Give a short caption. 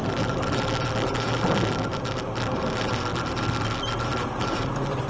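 Side-loading garbage truck's engine running while its hydraulic side arm extends to grab a wheelie bin.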